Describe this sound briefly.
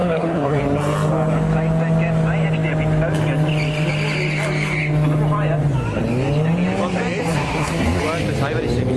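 Drag-racing cars launching off the line at the green light, engines revving and climbing in pitch, dropping back at each gear change. This gives way to a long steady engine note.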